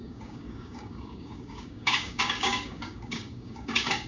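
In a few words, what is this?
kitchen utensils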